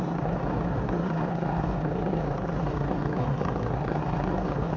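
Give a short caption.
An engine running steadily at one constant speed, a low hum that holds the same pitch and level throughout.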